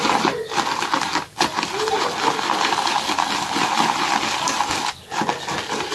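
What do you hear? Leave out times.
Shaving brush whipped round a bowl of shaving-soap lather: a faint, wet, crackling hiss from the knot working the foam, broken by a few short pauses.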